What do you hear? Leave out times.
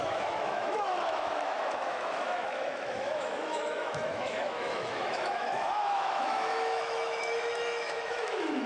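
Live game sound in a packed gym: crowd chatter and shouts over a basketball bouncing on the hardwood court.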